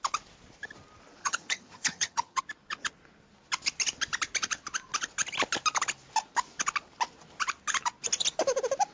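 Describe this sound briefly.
Ring-tailed lemurs chirping: rapid runs of sharp, clicking chirps in irregular bursts.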